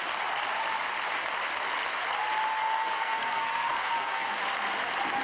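A large crowd of students applauding steadily, with a thin steady high tone sounding over the clapping for a second or two in the middle.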